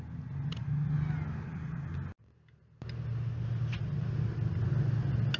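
Steady low mechanical rumble with a few sharp clicks of metal tools scattered through it; the rumble cuts out briefly about two and a half seconds in.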